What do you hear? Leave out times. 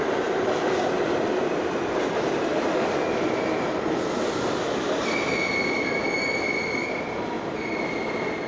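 New York City Subway trains running through the station.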